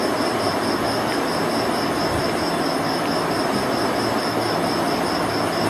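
Crickets chirping steadily in a quick, even, high-pitched pulse over a faint hiss.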